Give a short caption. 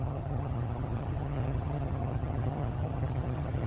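Wind rushing over the microphone of a 3000-watt DIY electric bike ridden at high speed, with a steady thin whine from its motor.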